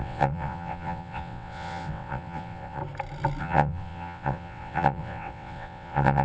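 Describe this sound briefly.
A racing sailboat under way, heeled in choppy water: a steady, surging rush of water along the hull, with frequent sharp knocks and clatters.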